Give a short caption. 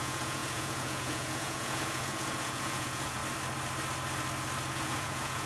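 Rear-mounted car engine idling steadily, heard close up at the open engine lid, a constant low hum with no change in speed.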